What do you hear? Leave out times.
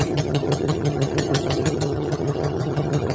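Boat engine running steadily.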